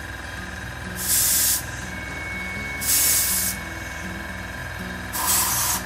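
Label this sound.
airbrush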